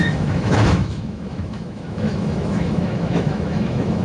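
Inside a tram: the tail of a high door-warning beep, then a loud thump about a second in as the doors shut, followed by the tram's steady low running rumble.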